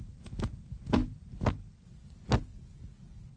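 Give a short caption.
A series of irregular sharp knocks and clicks over a faint low rumble.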